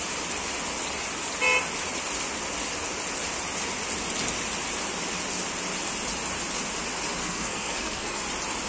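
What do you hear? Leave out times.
Steady hiss of heavy rain.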